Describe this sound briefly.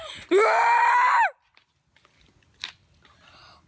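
Children screaming and yelling in play.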